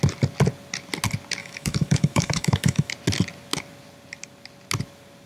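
Typing on a computer keyboard: a quick run of key clicks for about four seconds while a shell command is entered, then a few single keystrokes.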